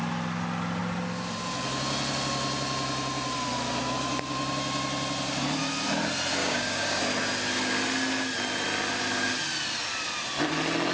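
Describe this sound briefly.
Heavy off-road trial trucks' diesel engines working hard on a steep slope.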